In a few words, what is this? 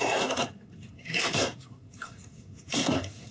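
ruler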